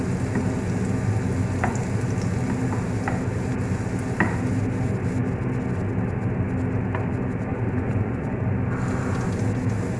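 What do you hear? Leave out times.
Chopped garlic sizzling in hot oil in an aluminium frying pan while being stirred with a wooden spatula, with a few light taps of the spatula on the pan.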